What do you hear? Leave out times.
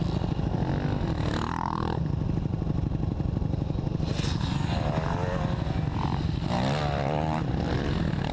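Dirt-bike engines on a motocross track heard through a helmet camera.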